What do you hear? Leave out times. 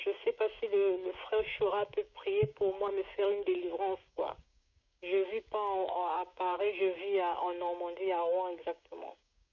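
A woman speaking over a telephone line, the voice thin and cut off above the midrange, in several phrases with short pauses between them.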